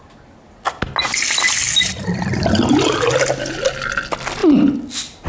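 Bathroom tap turned on over a ceramic sink: a short gush of running water about a second in, then drips and clinks in the basin. A louder low sound comes near the end.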